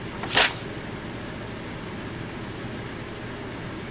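Steady background hiss and low rumble of room noise, with one short, loud hiss about half a second in.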